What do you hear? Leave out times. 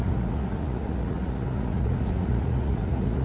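Vehicle engine running with steady road rumble while driving.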